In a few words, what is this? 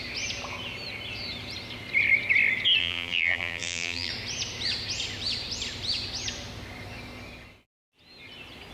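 bird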